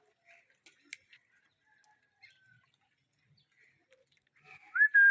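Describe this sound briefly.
Rose-ringed parakeet (Indian ringneck) making faint soft chirps and clicks.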